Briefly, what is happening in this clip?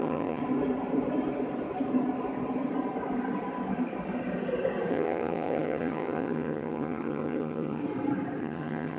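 A steady mechanical drone with a faint hum running through it.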